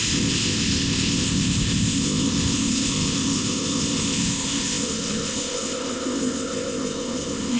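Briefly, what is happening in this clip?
Steel zip-line cable and trolley running, a steady whirring hum with a tone that slowly rises in pitch over a low rumble.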